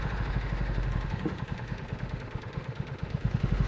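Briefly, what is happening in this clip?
Engine of a wooden boat running steadily while the boat is under way, its sound shifting abruptly in level a few times.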